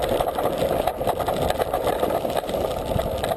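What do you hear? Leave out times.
Mountain bike riding down a rough, rocky dirt trail, heard from a camera mounted on the bike: a continuous rumble and rattle of tyres and frame over the ground, dotted with many small knocks.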